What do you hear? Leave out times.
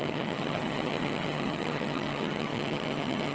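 Steady in-flight cabin noise of an Embraer 175 airliner climbing after takeoff: rushing air over the fuselage blended with the running of its underwing GE CF34-8E turbofan engines, even in level, with a faint steady whine.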